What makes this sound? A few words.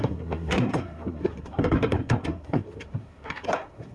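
car door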